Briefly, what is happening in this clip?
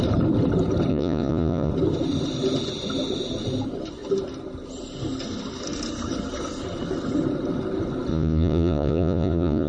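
Scuba breathing heard underwater.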